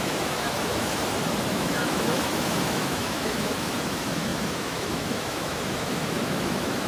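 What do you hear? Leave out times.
Ocean surf breaking and washing up the sand.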